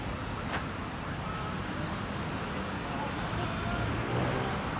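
Steady city road traffic, a low rumble of engines, with people talking in the background.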